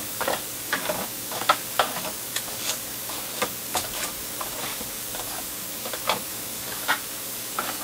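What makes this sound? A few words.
trading cards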